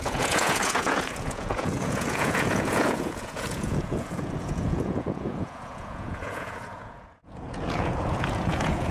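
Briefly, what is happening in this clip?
A bicycle being ridden over grass and concrete: a noisy rolling rush of the tyres with many sharp knocks and rattles of the frame and chain.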